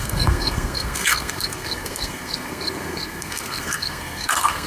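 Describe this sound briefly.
Scattered sharp clinks and taps of a glass bowl, utensils and an egg against a large aluminium cooking pot as ingredients go into the mixture.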